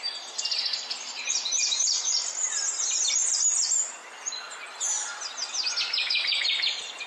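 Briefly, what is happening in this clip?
Wet squelching and crackly rustling of hands mixing marinade into raw chicken pieces and sliced potatoes on baking paper, coming in short irregular bouts.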